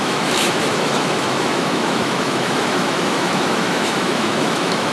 Hastedter Osterdeich, Bremen, Germany - Hydroelectric power plant
Using binaural microphones, capturing a buzzing sound and the sound of flowing water.
Deutschland, 13 May 2020